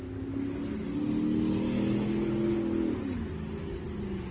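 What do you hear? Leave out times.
A car engine accelerating past.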